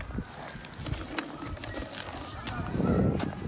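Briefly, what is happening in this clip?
Footsteps and scuffing on dry ground strewn with pine needles: a run of irregular crunches and clicks.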